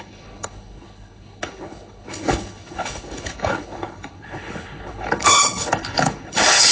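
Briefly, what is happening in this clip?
Slime and a rubber balloon being handled.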